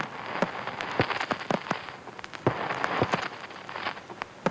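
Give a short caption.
Crackle of scratched, dusty film.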